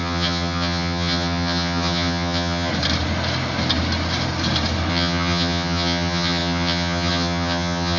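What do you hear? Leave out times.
LS XR4040 diesel tractor running steadily under load while pulling a New Holland Hayliner 67 square baler, with the baler's regular mechanical clatter repeating over the engine's hum.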